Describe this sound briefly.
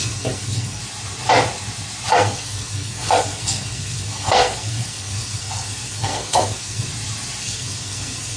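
A knife knocking on a cutting board, about seven sharp, irregularly spaced strikes, over a steady low hum.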